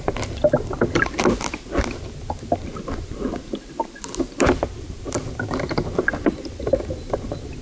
Lithuania, Utena, trash in river
contact microphone placed between two plastic bottles in half frozen river
25 February 2013